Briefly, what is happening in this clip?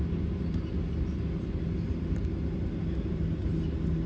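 Boeing 737-800 cabin noise: the CFM56 engines' steady low drone and rumble.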